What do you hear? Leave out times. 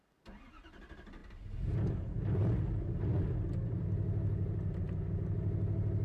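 Turbocharged 1UZ V8 in a Lexus LS400 being started.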